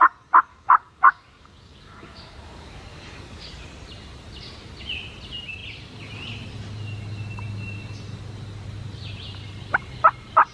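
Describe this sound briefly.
Turkey yelping.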